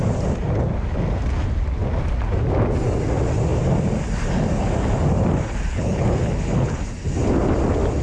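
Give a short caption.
Steady rush of wind buffeting an action camera's microphone as a Pyga Hyrax enduro mountain bike runs fast down a dirt trail with its brakes off, mixed with the rumble of the tyres on the dirt.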